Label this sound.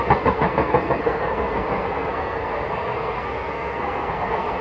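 train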